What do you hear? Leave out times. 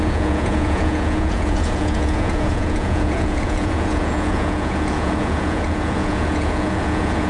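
Interior of a Voith-gearboxed Scania N113CRB single-decker bus cruising: its rear-mounted diesel engine runs steadily under way, a deep drone with a steady hum over it, mixed with road noise.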